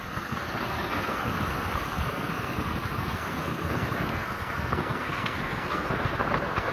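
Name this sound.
wind noise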